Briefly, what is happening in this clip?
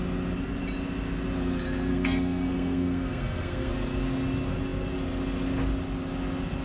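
Excavator's diesel engine running steadily while it works, its tone shifting slightly now and then.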